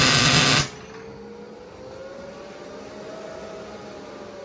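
A wire-feed (MIG) welder laying a short tack weld on a steel mounting bar: about a second of loud, steady arc crackle that cuts off sharply. After it a quieter steady hum remains, with a faint tone that slowly rises and then falls.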